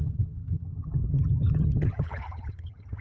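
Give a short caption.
Pool water sloshing and rushing over a phone's microphone as the phone goes under the surface.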